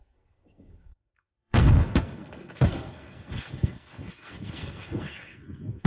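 Butane aerosol cans exploding: a sudden loud bang about one and a half seconds in, then several more sharp bangs and smaller pops over the next few seconds as further cans burst.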